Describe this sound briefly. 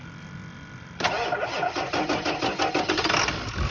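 A Ford 7.3 L Power Stroke V8 turbo diesel being started for the first time after its fuel bowl was opened for a new fuel pressure spring.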